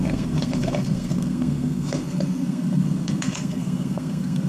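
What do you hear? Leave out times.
Small, irregular metallic clicks and ticks of a hex key seating in and turning the cleat bolts on a Specialized Audax road shoe, loosening them to take off the cleat. The bolts were greased before and come loose easily. A steady low hum runs underneath.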